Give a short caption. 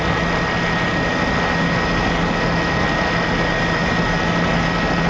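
Steady engine noise with a constant high whine, heard from inside a moving vehicle, even throughout with no change in speed.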